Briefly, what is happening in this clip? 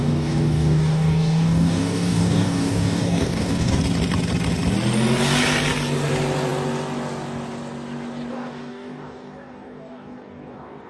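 Drag race cars' engines at full throttle, pitch climbing, dropping at a gear change and climbing again. This happens in two passes.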